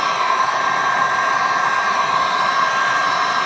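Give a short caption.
Heat gun switched on after a few faint clicks.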